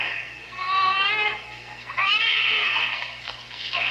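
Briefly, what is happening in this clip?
A baby crying.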